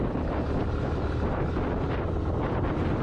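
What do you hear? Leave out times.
Motorcycle engine running under way, heard from the rider's seat.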